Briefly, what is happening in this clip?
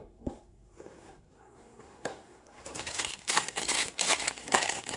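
Crumpled packing paper and plastic packaging crinkling and rustling as they are handled and pulled out of a cardboard box.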